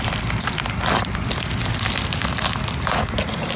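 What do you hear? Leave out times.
White slime packed with foam beads and flat red chips being squeezed and kneaded by hand, giving irregular crackles, crunches and small pops.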